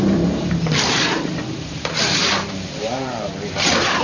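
A long wooden paddle scraping and stirring a thick, sticky coconut-and-sugar wajit mixture around a large metal wok, in about three strokes a little over a second apart.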